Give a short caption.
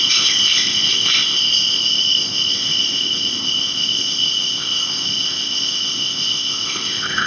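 Night insects, crickets among them, trill steadily on several high pitches.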